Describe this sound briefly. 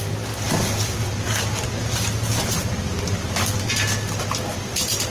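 Cardboard shipping box being unpacked by hand: packing tape cut with a blade, cardboard scraping and rubbing as the flaps are pulled open, with irregular sharp clicks and scrapes.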